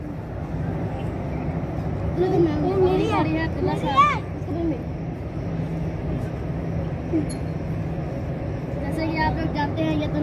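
Children's voices calling out faintly over a steady low hum, and near the end a single sharp thud of a football being kicked.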